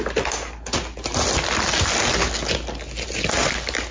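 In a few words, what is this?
plastic bag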